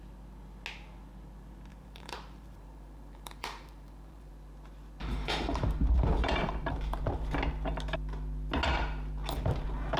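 Objects being handled on a workbench: a few separate sharp clicks, then a busier stretch of clicking, rustling and knocking with one loud knock about two-thirds of the way in.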